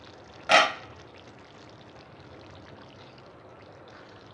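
Bottle gourd curry simmering in a pan, a steady bubbling hiss, with one loud sharp clack about half a second in and a lighter click near the end.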